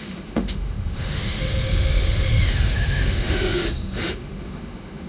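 Cordless drill driving a screw into the wooden wall: the motor whines steadily for about two and a half seconds, its pitch dropping near the end as the screw draws tight, then gives one short final burst.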